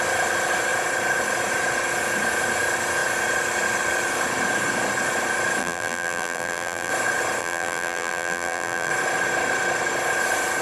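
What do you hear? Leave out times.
Eco Rinse machine's pump running steadily with a high whine, while its spray wand hisses water onto a car's front end in a pre-wash rinse-down.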